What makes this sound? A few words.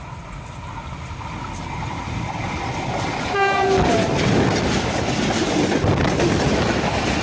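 train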